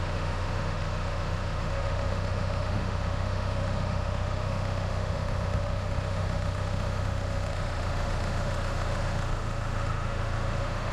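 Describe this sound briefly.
Diesel engine of a farm tractor with a front loader running steadily.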